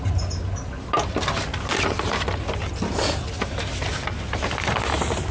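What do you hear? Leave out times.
Irregular handling noise from a knife and sharpening gear: a few sharp knocks and short scraping and rustling sounds.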